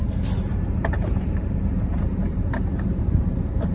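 Chevrolet 8.1-litre big-block V8 idling steadily, heard from inside the truck's cab, with a few faint clicks over the top.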